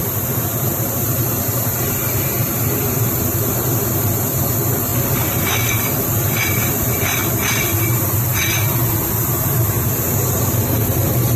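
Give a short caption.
Industrial ultrasonic parts washer running, a steady low hum under a high hiss.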